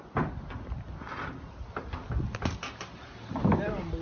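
Scattered knocks and clunks of a wooden white-pine mast being handled and stepped into a wooden boat, with low voices near the end.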